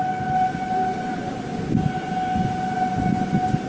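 A steady, unvarying tone like a distant siren, held for several seconds with a short break about halfway through, over soft handling noise and a sharp thump about two seconds in as hands press a vinyl rim-strip sticker onto a motorcycle wheel rim.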